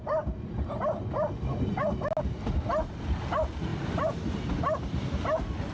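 A dog barking over and over, roughly one to two barks a second, over the low rumble of a Class 156 diesel multiple unit passing close by.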